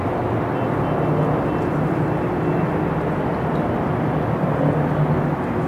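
Steady low rumble of running engines, with a faint thin high tone joining about half a second in.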